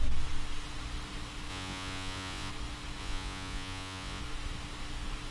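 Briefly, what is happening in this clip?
Empty-room tone: a steady hiss and a faint steady hum.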